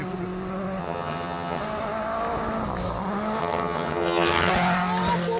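Mini WRC rally car's turbocharged four-cylinder engine at high revs, coming closer and passing by fast on gravel, loudest about four and a half seconds in, where it throws up a spray of gravel and its note drops in pitch as it goes past.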